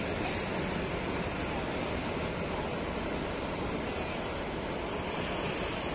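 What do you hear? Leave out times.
Large ocean waves breaking on the shore: a steady, even wash of surf.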